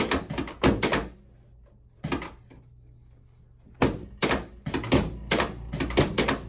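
Chiropractic drop table's section clunking down under quick hand thrusts on the low back and pelvis: a rapid run of sharp knocks, one more knock after a pause, then another run of knocks from about three and a half seconds in.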